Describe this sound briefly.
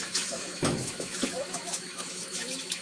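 Hands squeezing and turning raw pork pieces in calamansi juice in a bowl, marinating them: wet squelching and small clicks.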